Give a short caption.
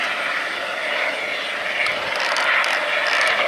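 Airbus EC120B Colibri helicopter in flight.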